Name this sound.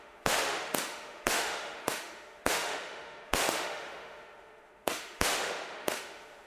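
firework battery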